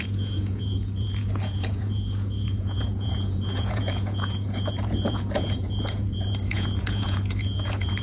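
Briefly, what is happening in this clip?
A puppy being held and handled.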